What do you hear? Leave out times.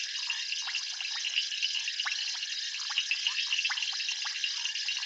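Dense night chorus of calling frogs and insects: steady high-pitched trilling overlaid with a constant patter of rapid clicks, with no pauses.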